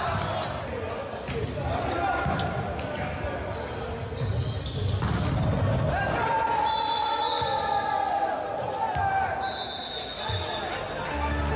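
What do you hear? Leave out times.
Indoor volleyball rallies in a large gym: players shouting calls and cheers, with short smacks of hands on the ball throughout. The shouting peaks as each point ends.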